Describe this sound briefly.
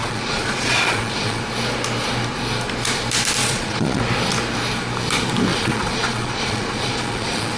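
Plastic snap clips of a 7-inch tablet's back case clicking loose as the case is pried open with a small flathead screwdriver: about a dozen sharp clicks spread out.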